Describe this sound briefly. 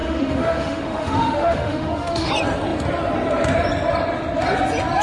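A basketball being dribbled and bouncing on a gym floor during a game, mixed with players' and onlookers' voices in a large gym.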